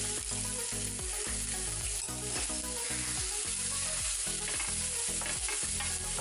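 Chopped onions frying in coconut oil in a non-stick pan, sizzling steadily while a wooden spatula stirs them around the pan.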